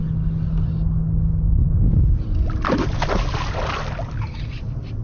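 Water splashing and sloshing beside a kayak for about a second and a half, right after a low thump, over a steady low hum that stops about two seconds in.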